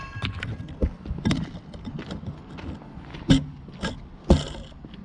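Footsteps: a string of sharp steps, about two a second, loudest in the second half. A short high pitched tone sounds right at the start.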